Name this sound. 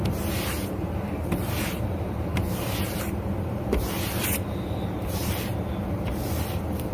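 fur brushing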